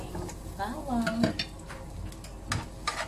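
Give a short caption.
Chopped garlic sizzling in hot oil in a nonstick frying pan, stirred with a wooden spatula that taps and scrapes against the pan at irregular intervals.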